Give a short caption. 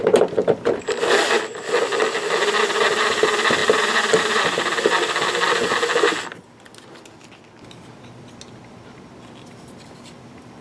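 A cordless drill/driver spins a socket bit on small screws in a plastic car door panel.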